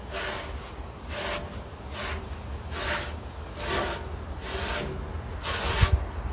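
Repeated rubbing strokes, about one a second, with a low rumble building near the end.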